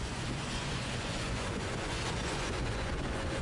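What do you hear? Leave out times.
Double-stack container freight train rolling past: a steady rumble of wheels on rail, with wind buffeting the microphone.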